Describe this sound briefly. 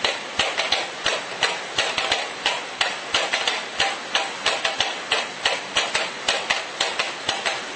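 A boy drumming a fast rhythm with his forearms on a small box on a tabletop.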